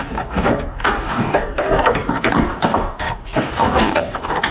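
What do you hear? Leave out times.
Metal A/C refrigerant lines and their fittings being handled and fitted at the condenser: irregular clinks, clicks and light knocks of metal on metal.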